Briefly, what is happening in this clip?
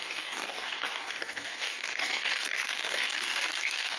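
Mountain-bike tyres rolling over a gravel desert track: a steady crackling crunch full of small clicks and pops.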